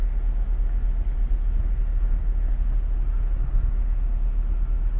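Steady low rumble of the ferry M/S Viking Amorella ploughing through sea ice.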